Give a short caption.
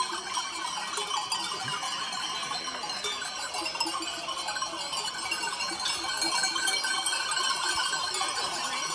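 A large flock of belled sheep: many metal sheep bells clanging and jangling continuously as the animals mill about.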